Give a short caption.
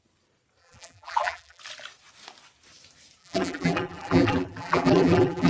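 Sponge with detergent scrubbing the slats of a louvered window shutter: a few faint handling sounds.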